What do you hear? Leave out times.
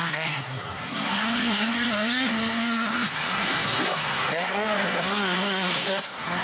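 Two-stroke motocross dirt bike engines revving hard, their pitch climbing and dropping over and over as the riders accelerate, shift and back off through the track.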